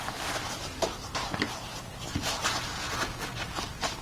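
A roll-up chessboard being rolled up by hand on a tabletop: soft, faint rustling and scuffing with a few light taps.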